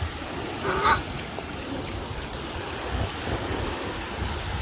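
Shallow surf washing in over a sandy beach, with wind rumbling on the microphone. A short, louder sound stands out about half a second in.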